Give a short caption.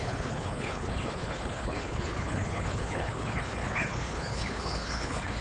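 Small birds chirping now and then over a steady outdoor background noise.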